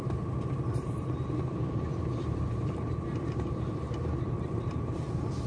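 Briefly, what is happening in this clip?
Truck's diesel engine running steadily, heard from inside the cab, a low even rumble with a thin steady whine above it.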